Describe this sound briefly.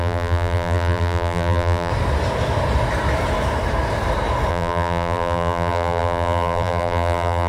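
Container freight train wagons rolling over a girder rail bridge: steady wheel-on-rail noise that goes on without a break.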